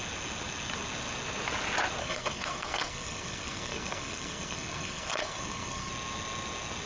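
Camcorder handling noise over steady hiss from the camera's own microphone. A quick run of clicks and knocks comes about two to three seconds in, and one louder knock a little past five seconds.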